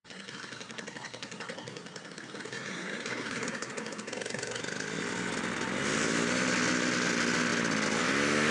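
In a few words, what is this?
paramotor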